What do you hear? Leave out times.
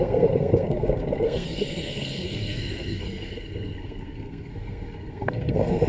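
Scuba diver breathing through a regulator underwater.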